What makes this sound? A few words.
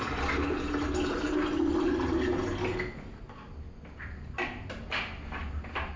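knife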